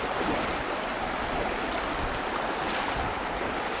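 Fast river current rushing, a steady, even noise of running water.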